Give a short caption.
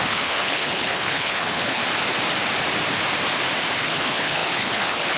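Hail and heavy rain falling on the street, cars and lawns: a dense, steady hiss with no letup.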